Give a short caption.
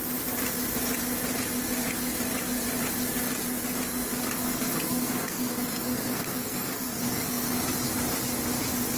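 Heidelberg PM 46-2 offset printing press running steadily, with a constant hum, a fast fine clatter of the sheet-feeding mechanism, and a continuous air hiss.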